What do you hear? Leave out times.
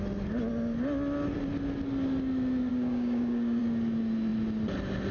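Sport motorcycle engine running on the road with steady wind rush on the helmet camera.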